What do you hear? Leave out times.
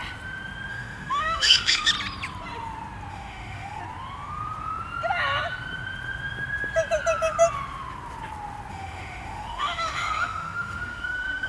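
A siren wailing.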